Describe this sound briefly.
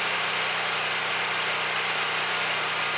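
Champion 7000-watt portable generator's gasoline engine running steadily after an electric start, keeping running now that the plugged jet fitting in its carburetor has been cleaned out.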